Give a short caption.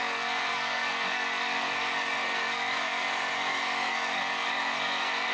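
DeWalt variable-speed polisher running steadily with a yellow airway cutting wheel buffing a metal car wheel: a constant motor whine with the buff rubbing on the metal.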